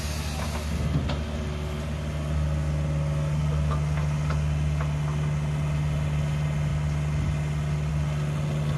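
Takeuchi mini excavator's diesel engine running steadily while it digs. The engine gets a little louder about two and a half seconds in, and a few light knocks sound through it.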